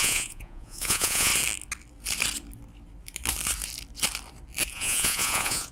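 Clay crunching and crackling as hands squeeze and tear it apart, in a series of crisp crackling bursts about once a second, the loudest at the very start.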